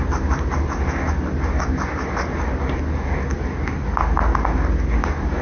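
Rabbit chewing chopped carrot and lettuce: faint, quick crunching, with a few louder crunches between about four and five seconds in.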